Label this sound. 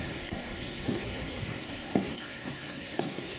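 footsteps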